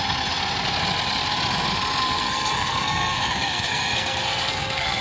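Massey Ferguson 385 tractor's diesel engine running steadily while hauling a heavily loaded sugarcane trolley, with a rapid low firing beat under a steady whine.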